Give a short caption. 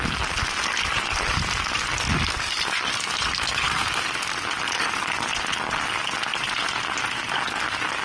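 Steady rain falling, an even hiss with many small drop ticks.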